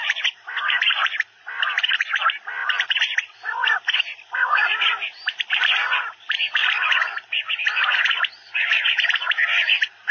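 Common quail (Coturnix coturnix) calling over and over in rough-sounding bursts, about one a second, each lasting roughly half a second.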